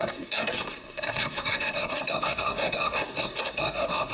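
Needle file rasping back and forth along the sawn edge of a thin sterling silver piece in quick, even strokes, several a second, smoothing out the wavy saw line.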